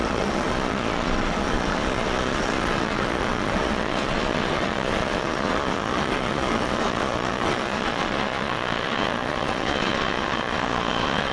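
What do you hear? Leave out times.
Jet engines of a Boeing 777-300ER (GE90s) running at taxi power.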